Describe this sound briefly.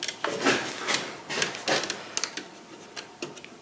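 Irregular small clicks, taps and rustles of hands working the plastic wire-feed mechanism of a MIG welder, threading copper-coated welding wire from the spool into the feed rollers.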